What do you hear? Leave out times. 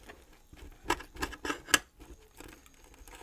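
Knife and fork cutting into a cheesesteak sub roll, giving a series of irregular clicks, taps and crackles.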